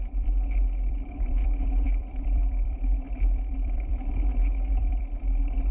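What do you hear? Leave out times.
Wind buffeting the microphone of a camera on a moving bicycle: a loud, uneven low rumble.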